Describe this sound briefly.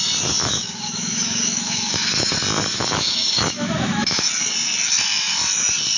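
Electric bench grinder's stone wheel grinding a steel blade: a steady, loud hissing rasp of metal on the wheel.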